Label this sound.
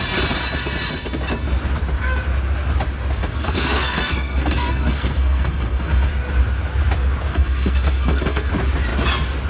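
train wheels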